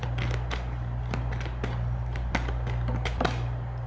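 A tarot deck being shuffled by hand, the cards giving irregular sharp clicks and flicks, over a steady low hum.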